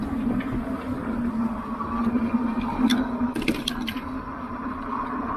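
Lectric e-bike's hub motor whining steadily under wind and tyre rumble at speed, with a few light clicks and rattles about three to four seconds in.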